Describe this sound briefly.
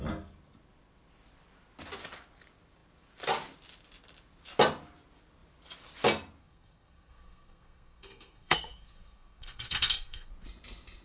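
Metal parts of an 1890s potato peeler clinking and knocking together as it is reassembled by hand: the steel shaft, the perforated grating disc and drum, and the painted frame. Scattered single knocks and clinks.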